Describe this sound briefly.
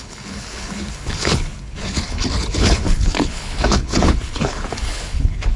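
A steel pitchfork scraping and prying through loose roof gravel and old flat-roofing layers during a tear-off, with boots crunching on the gravel.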